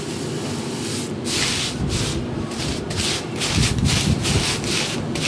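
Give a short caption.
Four-inch paintbrush scrubbing masonry paint into a rough rendered wall.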